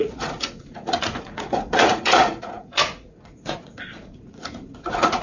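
Clicks, taps and light rattles of the sheet-metal riser bracket and plastic latches being handled and seated inside an open rack-server chassis. There is a cluster of louder knocks about two seconds in and another near the end.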